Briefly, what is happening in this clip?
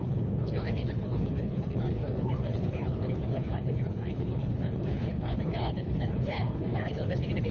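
Passenger plane cabin noise in flight: a steady low drone of the engines and airflow.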